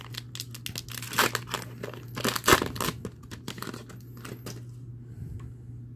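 Foil booster pack of Pokémon trading cards being torn open and its wrapper crinkled in the hands, in sharp crackles that die down about four and a half seconds in.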